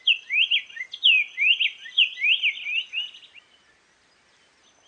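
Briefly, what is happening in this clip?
Black-faced tanager (sanhaço-de-coleira) singing.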